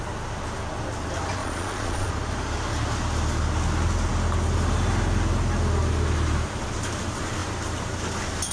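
Interior noise of a hybrid double-decker bus under way: a low drive hum over tyre and road noise on a wet road. The hum builds from about two seconds in and drops away abruptly near seven seconds. A short high tone with a click comes near the end.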